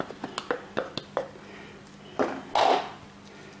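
A clear plastic container being handled on a kitchen counter: a run of light clicks and taps, then two louder rustling knocks about two and a half and three seconds in.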